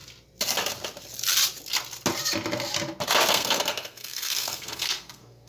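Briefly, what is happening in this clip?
Pieces of dry bread rustling and crunching in irregular bursts as they are broken and dropped into a blender jar. After a short pause, a vintage Walita electric blender runs loudly, grinding the dry bread into breadcrumbs.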